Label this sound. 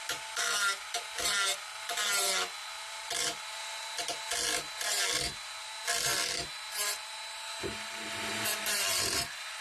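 rotary tool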